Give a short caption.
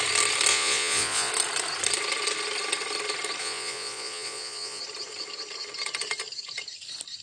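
Backpack brush cutter's petrol engine running steadily.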